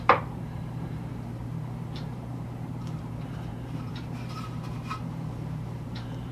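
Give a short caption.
A few sharp metal clicks and knocks from a cast-iron bench vise being worked to clamp a small rotisserie motor housing.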